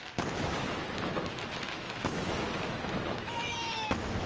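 Aerial fireworks shells bursting overhead: three sharp bangs roughly two seconds apart over continuous crackling and rumbling, with a brief, slightly falling whistle just before the last bang.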